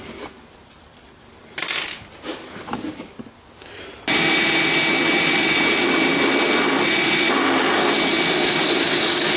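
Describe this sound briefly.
Drill press boring a hole for a dowel in a hardwood block.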